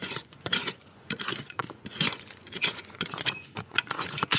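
A thin stick scraping and raking through gravelly soil, small stones clicking against each other, in a quick irregular run of short scrapes. The soil is being cleared to uncover buried hed phaw puffball mushrooms.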